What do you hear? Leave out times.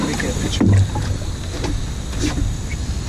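Ambient sound aboard a small boat on a river.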